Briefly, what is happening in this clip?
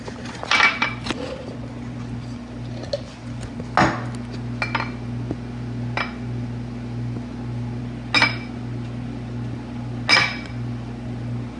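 A spoon clinking against a glass jar and small glass bowl as tomato sauce is scooped out.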